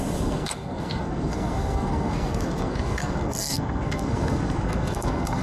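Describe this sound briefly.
Boat's outboard motor running steadily at trolling speed, with a few brief clicks.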